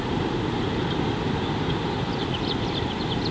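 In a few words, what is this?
bird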